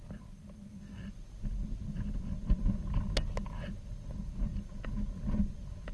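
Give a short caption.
Low rumbling buffeting picked up by a camera riding on a high-altitude balloon.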